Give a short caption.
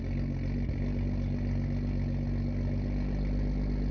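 BMW F30 335i's turbocharged 3.0-litre inline-six, through an Fi catback valvetronic exhaust with dual tips, starting from cold and settling into a steady idle.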